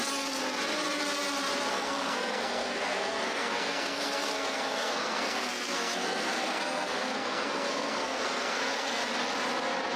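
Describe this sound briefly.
A field of dirt-track race cars running laps together, many engines overlapping and rising and falling in pitch as the cars come through the turns and down the straights.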